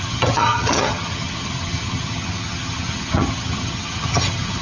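Kitchen clatter of utensils on a prep table: two sharp, ringing clinks a little under a second in, then two softer knocks later, over a steady low hum of kitchen equipment.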